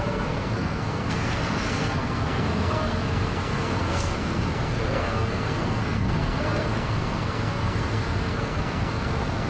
Colombarium ventilation pelouse
Fête des Morts
Cimetière du Père Lachaise - Paris
Ventilation, sous la pelouse (interdite)